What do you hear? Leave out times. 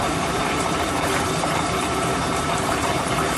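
Hot corn oil sizzling steadily as food deep-fries, with faint scattered crackles.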